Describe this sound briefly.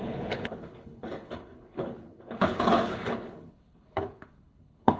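Kitchen preparation sounds: a string of knocks, clicks and clatter from handling containers and utensils.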